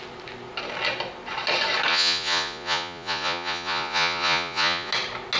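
The threaded table-lock handle of a Mastercraft 10-inch sliding compound mitre saw being slid into the front of the turntable and turned in, giving a run of short clicking scrapes, a few a second, from about half a second in.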